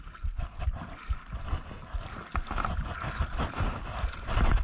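Wind buffeting the microphone and shallow seawater sloshing around a wading angler, with irregular low thumps and one short, louder burst near the end.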